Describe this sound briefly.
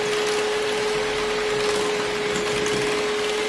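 Electric hand mixer running at a steady speed, its beaters whipping a cream-based ice cream mix in a glass bowl into a foam. A steady motor hum and whir holds one pitch throughout.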